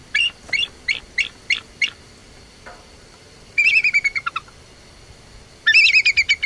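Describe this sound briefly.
Bald eagle calling: a string of thin, high piping notes.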